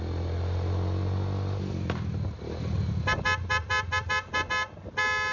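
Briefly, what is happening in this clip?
Motorcycle engine running under way, its pitch rising and falling through gear changes.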